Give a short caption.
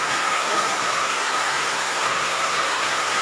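Heavy tropical rain pouring down steadily onto the roof, yard and porch, a constant loud hiss.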